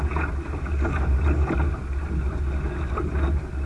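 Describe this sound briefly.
Wind buffeting the microphone of a camera mounted on a Thistle sailing dinghy's deck, a low rumble that surges and eases, over the steady rushing noise of the hull moving through the water.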